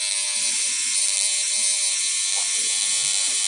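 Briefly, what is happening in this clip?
Cartridge-needle tattoo pen machine running with a steady hum as the needle works ink into skin along the outline.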